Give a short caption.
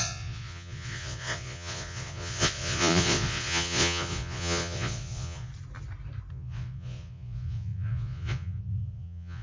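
Clear plastic shrink wrap being torn and peeled off a CD jewel case: irregular crinkling and tearing.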